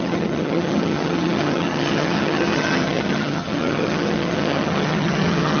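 Tour boat under way: a steady rumble of its engine and the rush of water passing the hull, with faint short tones drifting in and out.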